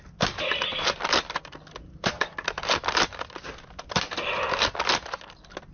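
Nerf foam-dart blaster firing a string of shots at uneven intervals, each a sharp pop, with darts clacking against plastic targets and knocking them over.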